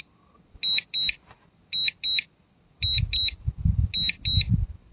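DJI Mini 2 remote-control alarm sounding high double beeps about once a second, the low-battery return-to-home alert while the drone flies itself home. A low rumble joins about three seconds in.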